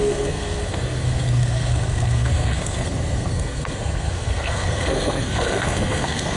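Seashore ambience: water lapping against rocks under a steady low rumble, with a low hum for about a second and a half near the start and one sharp click about three and a half seconds in.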